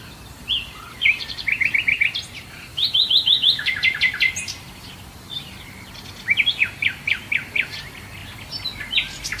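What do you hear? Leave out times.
A songbird singing: phrases of whistled chirps and fast trills, separated by short pauses.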